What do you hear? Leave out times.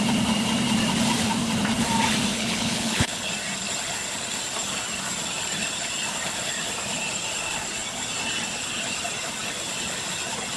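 Band saw running and cutting around the rim of a round panel of pallet boards: a steady hiss of cutting with a high thin whine.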